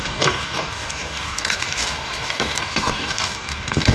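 Handling noise as electrical cables and plug connectors are worked by hand: irregular small clicks and knocks, with a louder knock about three and a half seconds in.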